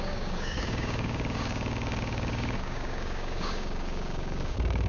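Deep bass from a single Sundown Nightshade 24-inch subwoofer in a ported box tuned to about 23 Hz, heard from inside the truck cab. It plays long sustained low notes, with a buzzing rattle riding on top, and jumps much louder near the end.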